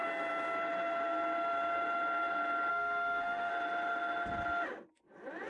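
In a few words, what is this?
milling machine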